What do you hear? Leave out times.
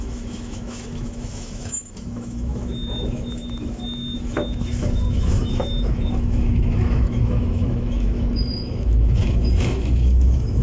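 Hong Kong double-decker electric tram running along its street rails, heard from inside the lower deck: a low rumble with a steady hum.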